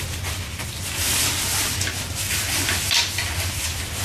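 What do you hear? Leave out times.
Metal rod being worked through the fabric sleeve of a Graco Pack 'n Play changing pad: steady rubbing and rustling of fabric against the tube.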